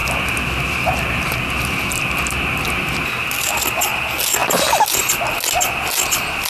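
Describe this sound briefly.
Kitchen scissors snipping through a green chili pepper.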